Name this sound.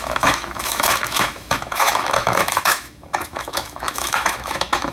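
plastic packaging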